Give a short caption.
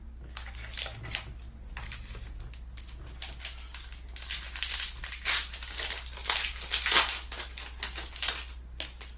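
Foil wrapper of a 2000 Bowman football card pack crinkling and tearing as the pack is opened.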